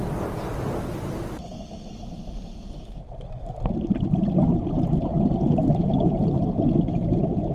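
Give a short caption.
Lava fountaining and flowing through burning forest: a steady, rumbling, noisy roar.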